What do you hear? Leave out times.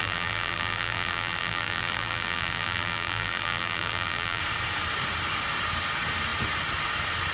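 Water running into a large plastic water container, a steady rushing hiss that holds even throughout.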